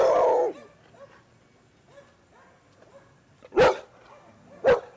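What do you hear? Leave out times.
A dog barking close by: six loud single barks with long pauses between them, some in pairs, the first one longer than the rest.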